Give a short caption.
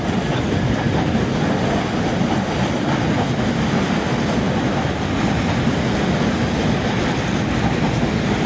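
Train running past on the rails, a steady loud rumble of wheels with clickety-clack.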